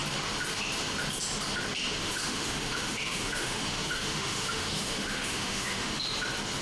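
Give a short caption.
Water dripping over a steady hiss of running water: a quick, fairly even patter of small drops with scattered sharper plinks.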